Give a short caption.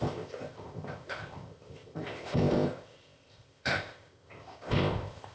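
Kitchen door being opened and shut, with a handful of separate knocks and bumps.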